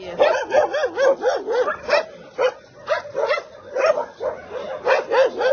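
Several dogs barking and whining at once: a dense, overlapping run of short barks over high, wavering whines.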